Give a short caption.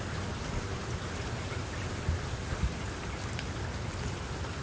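Steady rain: a dense hiss of many drops over a low rumble, slowly growing louder.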